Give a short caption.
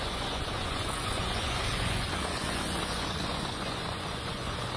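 Road traffic in heavy rain: vehicle engines running under a steady hiss of rain and wet tyres on a waterlogged road.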